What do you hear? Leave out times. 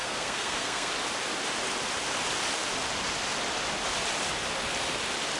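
Surf and choppy waves breaking, with wind blowing: a steady rushing noise.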